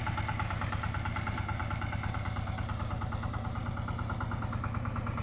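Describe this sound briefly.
Engine of a two-wheel walk-behind tractor (power tiller) running steadily with an even, rapid beat while it pulls a loaded-down wooden cart.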